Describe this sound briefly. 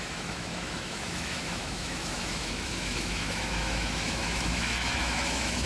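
Express bus driving past on a wet road: a low engine rumble with the hiss of tyres on wet pavement, growing louder as the bus comes closer, with wind noise on the microphone.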